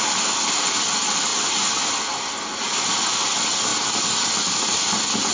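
Garden firework fountain burning, hissing steadily as it sprays sparks, dipping briefly about two seconds in.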